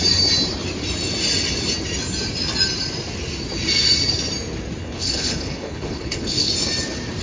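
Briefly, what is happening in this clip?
Freight train cars rolling steadily past: a continuous low rumble of wheels on rail, with high wheel squeals coming and going.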